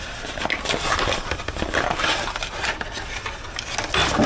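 A bar-end mirror being unpacked from its cardboard box and packaging: rustling and crinkling with small clicks, then two sharper knocks near the end.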